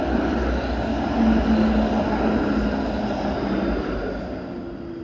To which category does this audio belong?
Soundscapes > Urban